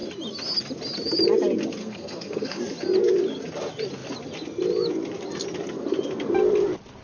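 Domestic pigeons cooing: a low coo repeats about every second and a half, with short high chirps over it, and it cuts off just before the end.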